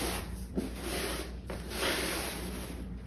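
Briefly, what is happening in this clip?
Bare hands squeezing, scooping and patting crushed dyed gym chalk, giving an uneven run of crunches and rubs in the powder.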